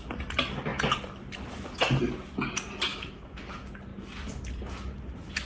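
A person chewing food close to the microphone: wet mouth clicks and lip smacks, with a short louder noise about two seconds in.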